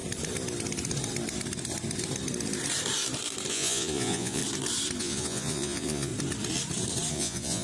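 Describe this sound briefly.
Motorcycle engine running, its pitch rising and falling.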